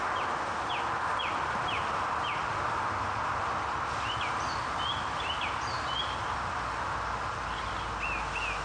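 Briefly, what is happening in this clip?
Small birds chirping and trilling on and off over a steady background hiss that slowly fades.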